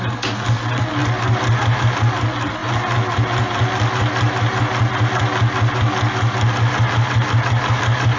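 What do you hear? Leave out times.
Electric domestic sewing machine running a straight stitch through a fabric strip, the needle strokes ticking rapidly over a steady motor hum.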